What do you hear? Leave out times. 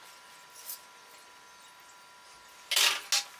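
About a dozen short, sharp scrapes and clicks of a white marking stick and metal measuring tools against an old steel file clamped in a vise.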